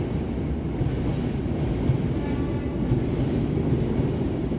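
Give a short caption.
Freight train of covered hopper wagons rolling steadily past at speed, a heavy continuous rumble with wheels clattering over the rail joints.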